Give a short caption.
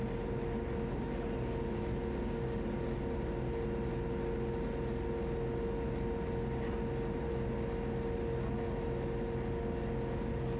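A passenger ferry boat's engine running steadily under way, heard from on board: a constant drone with a steady hum that holds one pitch throughout.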